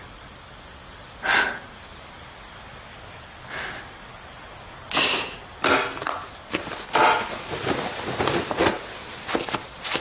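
A faint breath or sigh, then rustling and handling of a large stiff sheet of paper, with two sharp taps about a second apart in the middle and scattered smaller rustles and clicks after them.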